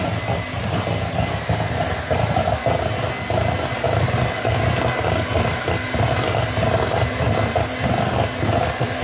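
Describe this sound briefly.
Electric hand mixer running steadily, its beaters churning cookie dough of butter and brown sugar in a bowl.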